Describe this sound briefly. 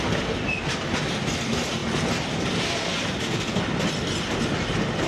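Intermodal freight train passing: flat wagons loaded with tank containers and shipping containers rolling by, their wheels running over the rails with a steady, continuous rumble.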